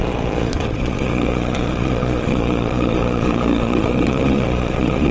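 Sanya X50 110cc scooter engine running steadily while riding along a dirt track, with wind noise on the helmet-mounted camera.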